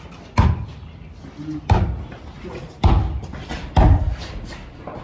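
Basketball dribbled on paved concrete: heavy, sharp bounces about a second apart, four in all, with a fifth right at the end.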